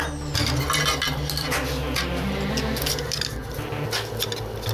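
Irregular clicks and clinks as a glass 3D-printer bed and hard plastic printed parts are handled and set down on a workbench.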